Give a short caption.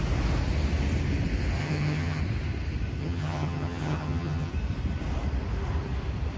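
Freight train of autorack cars rolling past, a steady loud rumble of steel wheels on rail with irregular clacks as the wheels pass.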